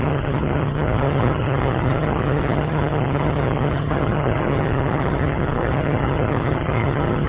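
The vessel's engine running steadily, a loud even drone with a constant low hum, heard from on deck.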